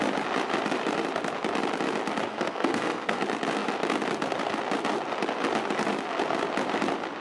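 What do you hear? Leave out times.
Fireworks display finale barrage: many aerial shells and rising comets burst at once, their reports overlapping into one dense, continuous noise.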